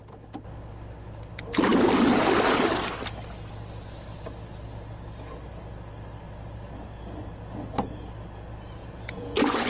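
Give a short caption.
Old 12-volt electric trolling motor, a Phantom Bantam, running submerged in a half barrel of water, its propeller churning and splashing the water.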